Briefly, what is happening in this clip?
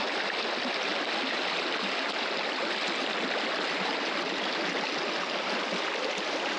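River water rushing steadily over a shallow, stony riffle, a continuous even flow sound without a break.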